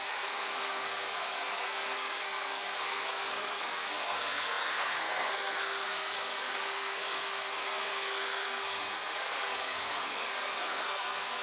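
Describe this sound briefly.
Numatic Charles CVC370-2 1000-watt canister vacuum cleaner running steadily with a constant whine, its air-driven AiroBrush turbo head being pushed back and forth over carpet.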